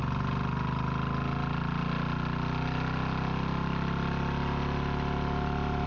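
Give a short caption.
Holder single-axle tractor's two-stroke diesel engine running steadily under load, driving a firewood saw.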